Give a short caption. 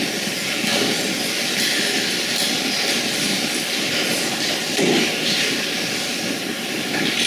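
Steady hiss of background room noise.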